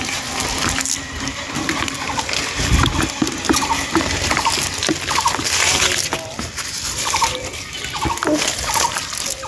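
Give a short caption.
A cast net full of dry leaves rustling and crackling as small fish are picked out of it by hand and dropped into a plastic bucket, with irregular wet pattering, slapping and light taps.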